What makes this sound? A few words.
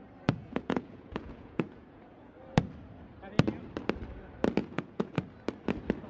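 fireworks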